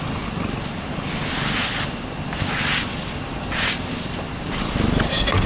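Domestic cat purring right against the microphone, with a few soft brushing swishes as its fur and face rub the camera. A sharp knock comes near the end.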